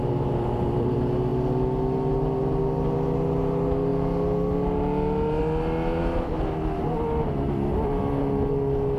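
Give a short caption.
Motorcycle engine and exhaust under way.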